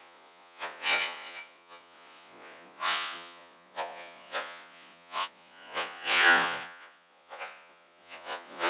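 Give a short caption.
Irregular clicks, knocks and rattles of plastic and metal as a hand tool works the clips and hose clamps and the plastic air filter housing and intake hose are pulled loose in a car's engine bay.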